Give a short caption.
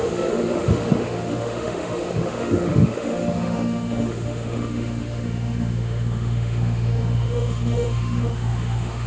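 Steady low whirring hum of a small motor.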